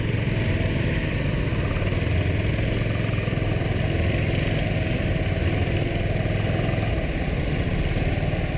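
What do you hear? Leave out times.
Go-kart engine running steadily at low speed, heard close up from the kart itself.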